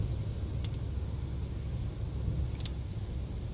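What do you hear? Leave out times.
Steady low rumble of a car's engine and tyres heard from inside the cabin, driving on a wet road, with a few faint clicks.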